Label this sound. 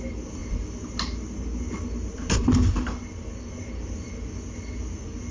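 thump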